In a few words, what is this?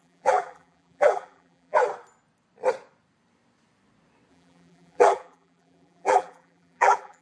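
dog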